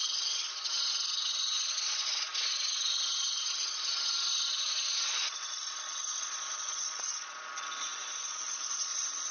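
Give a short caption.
Wood lathe spinning a wooden blank while a gouge rough-turns it: a steady, loud, high-pitched scraping hiss of the cut over the lathe's running hum.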